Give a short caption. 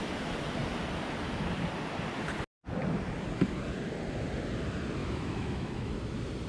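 Steady rushing of a waterfall in strong flow, swollen by rainy-season water.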